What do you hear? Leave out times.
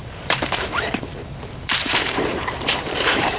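Hands rummaging in a fabric hunting satchel and handling hard gear inside it.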